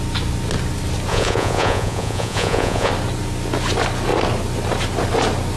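Cloth of a karate gi swishing and snapping in short irregular strokes, with bare feet shifting on the floor, as a kata is performed; a sharp click sounds about half a second in.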